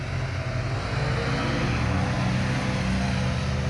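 Car driving: the engine runs steadily, rising in pitch through the first second or so as it speeds up, with a steady rush of road and wind noise.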